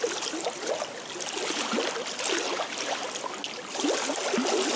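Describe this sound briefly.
Small lake waves lapping and splashing irregularly against shore rocks.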